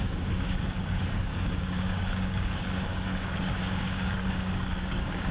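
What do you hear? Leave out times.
Kubota DC108X combine harvester's diesel engine running steadily with a low, even hum.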